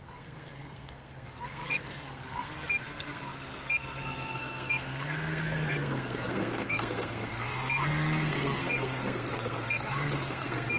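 Model airplane engine running at low throttle as the plane taxis in, growing louder from about a second in and swelling in pitch twice, about five and eight seconds in. A short high beep repeats about once a second, ten times, from about one and a half seconds in.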